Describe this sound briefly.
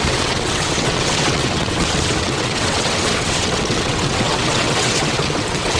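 Motor of a river cabin boat running steadily under way, with wind on the microphone and water noise.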